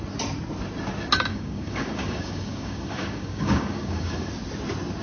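A metal spoon clinking against a ceramic plate a few times, the sharpest clink about one and a half seconds in, over a steady low background hum.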